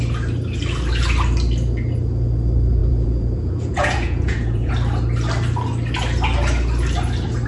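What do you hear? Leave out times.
Hands splashing and swishing about in a tank of water, in irregular splashes and drips, over a steady low hum.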